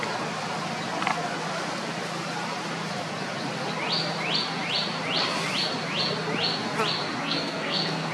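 A bird calling a fast, even series of short descending whistled notes, about three a second, starting about three and a half seconds in, over a steady background hiss.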